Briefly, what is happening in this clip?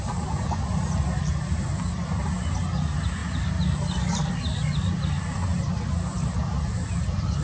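Low, steady rumble of a Boeing 737's jet engines at taxi idle. Over it runs a thin, high insect whine that comes and goes, with short runs of quick chirps.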